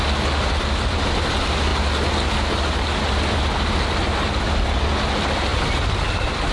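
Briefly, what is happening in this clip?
Steady rushing of a rain-swollen creek in flood: an even wash of water noise with a low rumble underneath.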